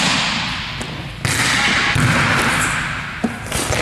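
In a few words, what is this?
volleyball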